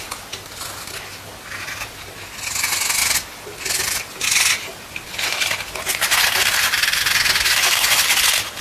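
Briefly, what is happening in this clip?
Hand sanding of a bare die-cast metal model truck body with abrasive paper.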